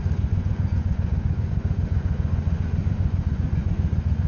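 Yamaha XVS1100 Drag Star's air-cooled V-twin idling, a loud, fast, steady low throb.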